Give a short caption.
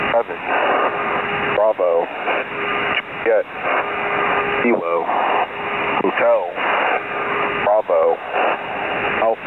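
Shortwave single-sideband radio on the 8992 kHz HFGCS channel.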